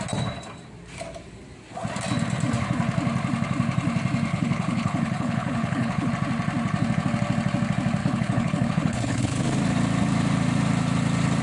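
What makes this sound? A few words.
air compressor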